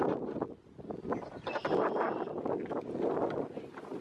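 Wind buffeting the microphone in a loud, uneven rush, with a few light knocks and a brief high tone about two seconds in.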